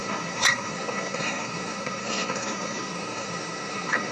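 A single sharp click about half a second in, then two faint clicks near the end, over a steady low hum and hiss: makeup items being handled.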